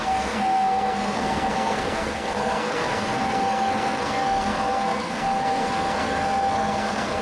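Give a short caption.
Isuzu Giga road sweeper truck running its sweeping gear: a steady rushing mechanical noise of the machinery, spinning side broom and water spray.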